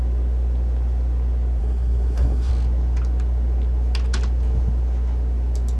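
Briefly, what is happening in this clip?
A handful of light, irregular clicks at a computer, some in quick pairs or small clusters, over a steady low electrical hum.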